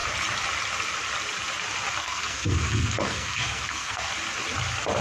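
Butter boiling down into ghee in a kadhai: a faint steady sizzle with scattered small pops. Near the middle and again near the end, a wooden spatula stirs and knocks softly against the pan a few times. This is the late cooking stage, with the milk solids settling and the ghee nearly ready.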